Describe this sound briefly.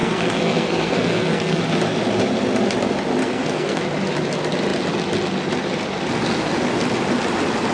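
Vintage OO gauge model train running on the track: a steady rattling run of wheels over the rails and the locomotive's motor.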